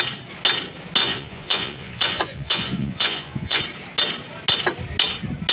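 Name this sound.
hammer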